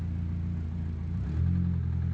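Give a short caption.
Peugeot 106's engine running at low revs while the car is manoeuvred into a parking space.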